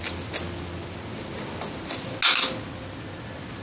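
Shell of a cooked egg being tapped and cracked by hand: a few light clicks, then a sharp cluster of cracks about two seconds in.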